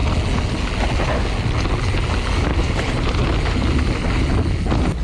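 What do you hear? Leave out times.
Mountain bike riding a dirt forest singletrack: tyres running over the trail and the bike rattling and knocking over bumps.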